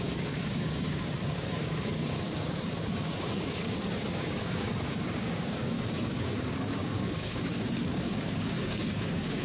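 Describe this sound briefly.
Steady low outdoor rumble.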